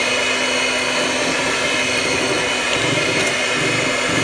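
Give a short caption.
A handheld electric mixer running steadily with its beaters in chocolate brownie batter, blending in the oil.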